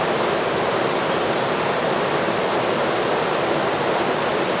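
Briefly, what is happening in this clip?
Steady, even rushing noise that does not change, with no distinct events.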